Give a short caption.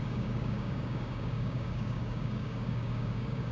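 Steady low engine drone.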